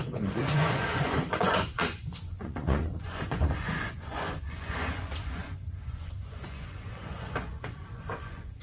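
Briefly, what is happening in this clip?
A wooden tool stand with retractable steel casters being lifted, turned over and set back down, giving irregular knocks and clunks of wood and metal.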